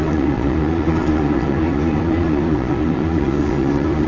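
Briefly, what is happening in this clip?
Cabin noise of an Airbus A321-231 in flight, a steady, even rush of engine and airflow noise that is deepest in the low end, with a few faint steady whines above it. The aircraft is powered by IAE V2500 turbofans.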